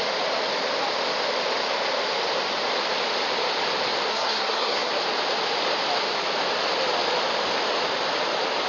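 Water rushing over a river weir and down its stone boat chute: a steady, even rush of white water.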